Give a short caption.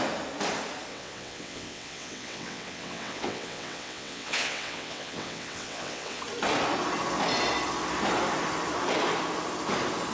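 Liquid filling and screw-capping machine running.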